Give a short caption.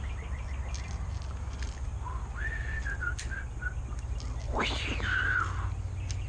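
Outdoor background with a steady low rumble.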